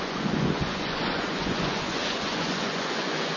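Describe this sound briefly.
Fast-flowing river whitewater rushing and splashing around an inflatable kayak, with wind buffeting the microphone: a steady, loud rush of noise.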